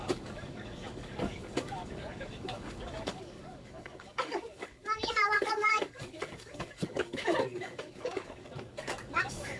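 A small child's high voice calling out in Tagalog, "Mommy, hawak kamay" ("Mommy, let's hold hands"), loudest about four and a half to five and a half seconds in. Scattered light knocks sound throughout.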